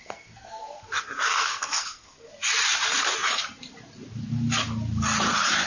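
Pages of a paperback book being turned by hand: three soft papery rustles.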